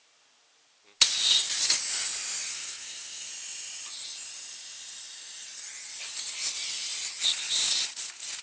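Compressed air hissing out of an open pneumatic air line. It starts abruptly about a second in, runs for about seven seconds, then sputters in uneven spurts before cutting off.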